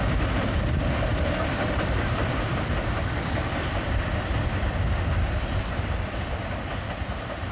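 A freight train of empty tank cars rolling away over the rails, its low rumble of wheels fading steadily.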